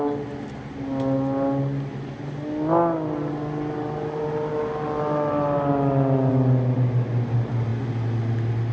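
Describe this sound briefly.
Engine of a single-engine propeller aerobatic race plane droning overhead as it manoeuvres. Its pitch keeps changing.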